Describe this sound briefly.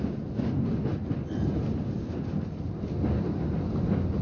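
Typhoon winds and driving rain buffeting the microphone: a loud, steady low rumble.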